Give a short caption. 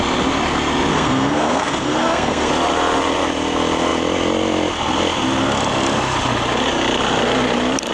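Enduro dirt bike's engine running under load on a rough trail, its note rising and falling with the throttle, with a few short knocks from the bike over the ground.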